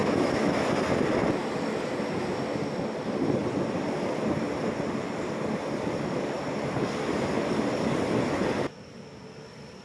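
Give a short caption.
Turboprop engines of several C-130 Hercules transports running as they taxi together: a steady loud drone with a steady high whine.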